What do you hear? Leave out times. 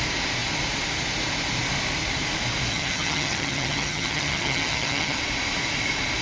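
Steady rush of airflow over a PW-6U glider's canopy and fuselage in engineless gliding flight, heard from inside the cockpit.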